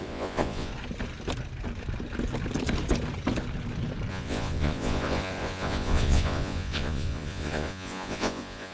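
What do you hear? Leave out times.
Mountain bike, a Specialized Stumpjumper, rolling over rough trail: a steady rumble of tyres and wind on the microphone, broken by frequent sharp knocks and rattles as the bike hits rocks and roots.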